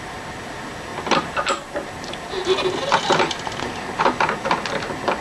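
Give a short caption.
Small steel tools and parts clicking and clinking as they are handled during a bit change on a milling machine's drill chuck, over a steady background hum.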